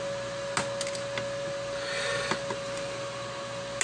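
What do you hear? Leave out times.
Flush cutters snipping the protruding leads of newly soldered replacement capacitors on a circuit board.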